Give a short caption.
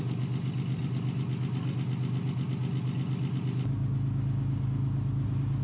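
1953 Chevrolet 5700 cab-over truck's inline-six engine, freshly revived after decades of sitting, idling steadily and sounding super healthy.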